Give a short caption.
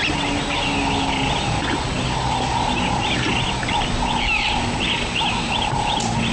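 Wild birds chirping and calling, a busy chorus of short overlapping high chirps, with a few sharp clicks scattered through.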